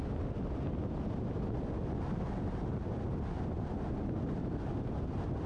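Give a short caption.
Steady road and wind noise from a moving car: an even low rumble with a softer hiss above it, unchanging throughout.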